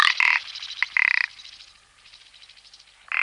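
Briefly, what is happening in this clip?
Rock ptarmigan calling in a series of dry, croaking rattles. The calls come in separate bursts.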